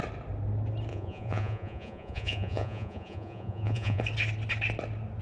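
Pickleball paddles hitting a plastic ball during a rally: five sharp pops a second or so apart, with birds chirping faintly behind.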